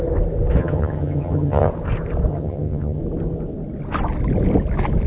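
Someone wading through shallow floodwater in a harvested rice paddy: irregular sloshing, splashing steps, over a low rumble of wind on the microphone.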